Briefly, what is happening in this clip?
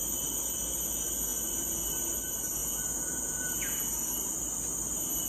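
Steady, high-pitched drone of a chorus of insects, unbroken throughout.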